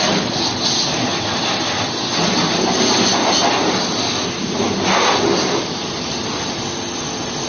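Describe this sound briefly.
High-pressure water jet from a pressure washer lance hissing as it sprays a car's body, the spray noise swelling and easing as the jet moves over the panels.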